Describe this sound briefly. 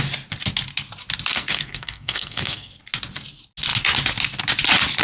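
A trading-card box opened and the foil pouch inside peeled and torn open: crinkling and tearing in three bursts.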